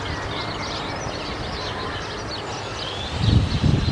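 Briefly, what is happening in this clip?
Outdoor bird chorus: many short bird chirps and calls over a steady background hiss, with a few low rumbles.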